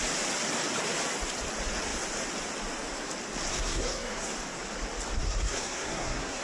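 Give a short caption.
Whitewater of a river rapid rushing, a steady dense hiss of water.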